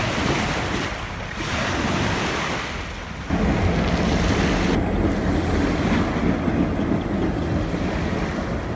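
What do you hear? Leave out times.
Small waves washing onto a gravel beach, with wind buffeting the microphone.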